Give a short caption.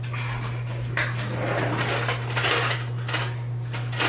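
Plates and cutlery clinking and clattering as food is dished out onto plates.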